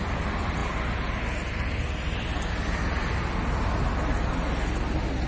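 Steady low rumbling outdoor noise: wind buffeting the phone microphone over a background of road traffic.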